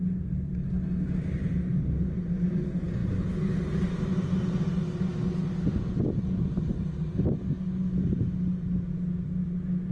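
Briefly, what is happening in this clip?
Steady low hum and rumble of an aerial cable car cabin riding up its haul rope.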